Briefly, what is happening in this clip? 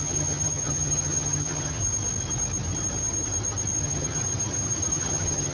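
A boat's engine running steadily with a constant low hum, and a thin high-pitched whine held over it.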